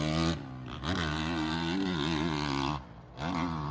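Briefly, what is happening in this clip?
Motocross dirt bike engines revving hard as the bikes are ridden over dirt jumps, the pitch repeatedly climbing and dropping with the throttle.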